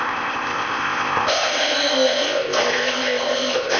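A hand-held, hose-fed power tool worked on a piece held in a bench vise starts about one and a half seconds in: a loud rush of noise with a steady whine, its pitch dipping briefly twice.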